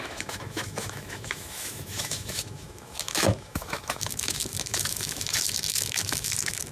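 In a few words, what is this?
packaging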